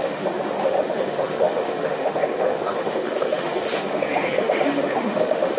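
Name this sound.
dry ice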